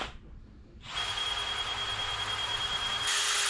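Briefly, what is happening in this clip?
A power tool spinning a wire brush, with a steady high whine, cleaning carbon off a spark plug.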